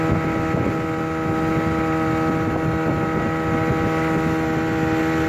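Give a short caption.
Speedboat engine running steadily at speed, a constant multi-pitched hum, with water rushing and splashing along the hull.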